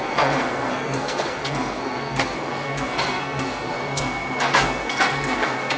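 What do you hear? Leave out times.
Forging power hammer striking a red-hot steel bar between its dies.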